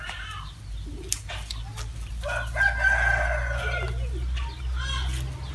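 A rooster crowing once, a long held call of about two seconds from around the middle, followed by a shorter falling call.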